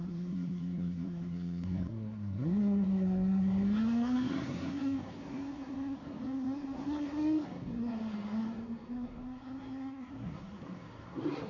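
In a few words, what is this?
car engine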